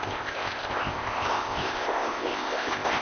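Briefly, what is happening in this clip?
Sea water sloshing and lapping against the side of a small boat, a steady wash of water noise with low buffeting thumps.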